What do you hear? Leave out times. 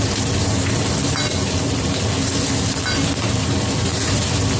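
Small whole fish frying in hot oil in a frying pan, a steady sizzle.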